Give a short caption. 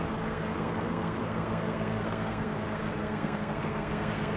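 Quadcopter drone's motors and propellers humming steadily, heard from the drone's own camera, with a rushing noise over it that swells and fades several times.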